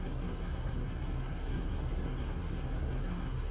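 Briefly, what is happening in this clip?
Truck engine idling steadily: a deep, even low hum heard from inside the cab. A few faint clicks sound over it.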